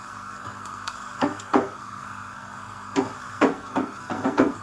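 A pot of kofta curry being rocked and swirled by its handle on a gas stove: its base knocks and scrapes on the burner grate in irregular knocks, a pair about one and a half seconds in and a quick cluster in the second half, over the steady sizzle of the yogurt masala frying.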